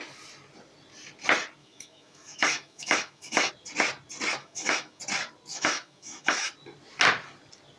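Kitchen knife slicing a tomato on a plastic cutting board, the blade tapping the board with each cut. A single knock comes about one and a half seconds in, then a steady run of about a dozen cuts, roughly two a second, ending on a louder tap.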